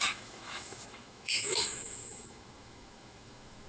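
Two sharp clicks about a quarter second apart, with a softer click just before them.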